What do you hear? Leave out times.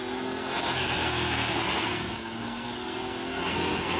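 Morbark M20R tracked drum chipper running under load.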